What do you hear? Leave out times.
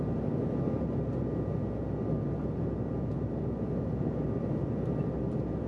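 Steady cabin noise inside a Bombardier CRJ700 regional jet in flight on approach: a constant rush of air and the drone of its rear-mounted General Electric CF34 turbofans, with a few faint steady whine tones.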